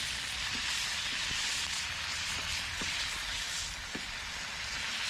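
Chicken pieces sizzling as they brown in oil in a skillet over a wood fire, a steady hiss that cuts off suddenly near the end.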